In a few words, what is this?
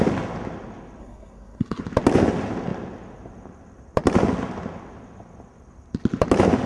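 Roman candle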